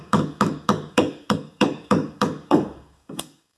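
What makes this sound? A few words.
hammer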